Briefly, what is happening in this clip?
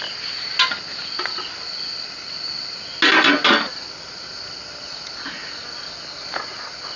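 A steady, high-pitched chorus of crickets.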